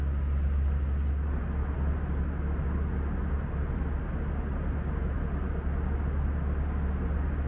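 Airbus A320 cabin noise in cruise: a steady deep drone from the engines and the airflow, with an even rushing hiss over it.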